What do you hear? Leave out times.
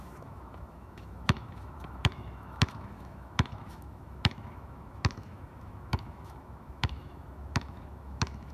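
Basketball dribbled on an outdoor asphalt court.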